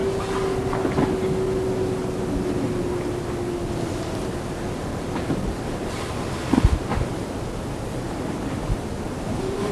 Lake Superior Provincial Park, ON, Canada - Wolves Howling at Rabbit Blanket
Wolves howling in the distance in Lake Superior Provincial Park, around 4 in the morning. A single truck drives by on the Trans-Canada near the end of the recording. Recorded from inside a tent with a Zoom H4N